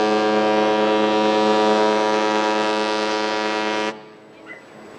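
Ship's horn sounding one long, steady blast that cuts off sharply about three and a half seconds in, as the AIDAmar cruise ship leaves port.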